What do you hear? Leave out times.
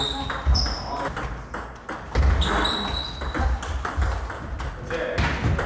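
Table tennis balls being struck by bats and bouncing on tables, heard as a scatter of sharp clicks in a hall where several tables are in play, with voices in the background.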